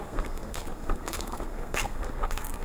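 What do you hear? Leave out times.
Close-miked chewing and biting of a Krispy Kreme chocolate doughnut topped with cream and chocolate pieces.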